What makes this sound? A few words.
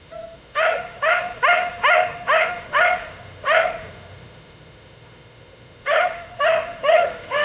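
dog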